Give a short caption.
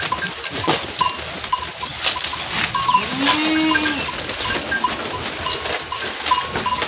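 A herd of goats feeding on leafy fodder: leaves rustling and twigs snapping in many short clicks.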